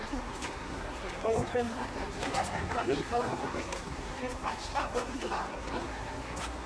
berlin wall of sound-checkpoint charlie. j.dickens 140909
Berlin, Germany